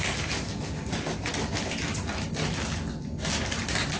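Black plastic mailer bag crinkling and rustling as it is handled and opened, an irregular crackle of small ticks that eases off briefly about three seconds in.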